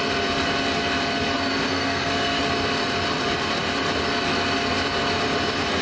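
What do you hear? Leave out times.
Stilevs Chefturco electric meat grinder running steadily under load with its Salçamatik tomato-juicer attachment, pressing tomato pieces into purée: an even motor hum and whine at a constant pitch.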